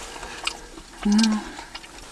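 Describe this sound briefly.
Water poured from a plastic pitcher into a small metal pot, with a few light clinks of a utensil against a stainless steel tray.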